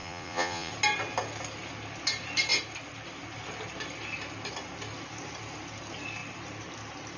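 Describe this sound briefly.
A steel slotted spoon clinks and scrapes against a stainless-steel handi and a steel plate while lifting sautéed onion, tomato and green chili out of hot oil.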